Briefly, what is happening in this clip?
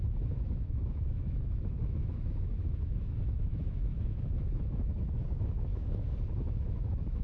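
Steady wind buffeting the microphone of a camera on a moving car, a loud low rumble with road and tyre noise under it.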